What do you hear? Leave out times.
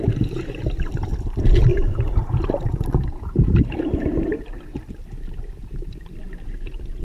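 Water sloshing and gurgling, heard with the microphone underwater and at the surface: a muffled low rumble scattered with small knocks and clicks.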